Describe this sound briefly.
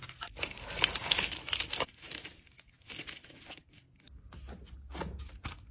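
Cordless Milwaukee Fuel brushless drill running in several short bursts, spinning a wire stripping and twisting bit to strip and twist electrical wires. Hand tools clatter in a tool bag before the first burst.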